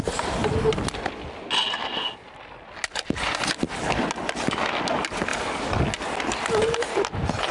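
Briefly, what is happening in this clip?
Ice hockey skates scraping and carving on the ice, with repeated sharp clacks of a stick on pucks and pucks striking goalie pads, heard close through a clip-on microphone.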